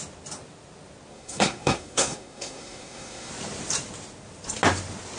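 Woodpecker pecking at a window grille: three sharp knocks in quick succession about one and a half seconds in, another loud knock near the end, and fainter taps between.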